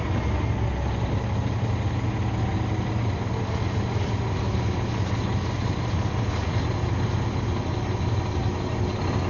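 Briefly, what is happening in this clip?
Caterpillar C13 ACERT diesel engine of a NABI 40-foot transit bus, heard from the rear seats inside the bus, running steadily with a deep hum.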